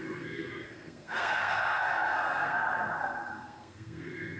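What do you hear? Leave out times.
A man taking long, slow, deep breaths in and out.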